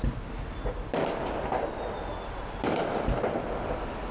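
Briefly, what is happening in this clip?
Aerial firework shells bursting overhead: a string of sharp bangs at uneven intervals.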